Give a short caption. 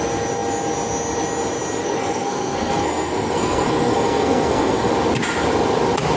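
Steady whirring hum of elevator machine-room equipment running.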